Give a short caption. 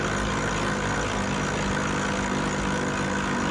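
Catamaran's engines idling steadily at the dock, a constant, even engine hum with hiss.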